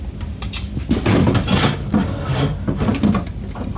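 Scattered light clicks and knocks with rustling, the loudest a noisy knock just after a second in, from a door or cupboard being handled in a small room.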